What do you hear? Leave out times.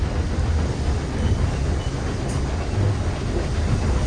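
Steady low rumble of a vintage railway passenger carriage running along the track, heard from inside the carriage, on a train hauled by a steam locomotive.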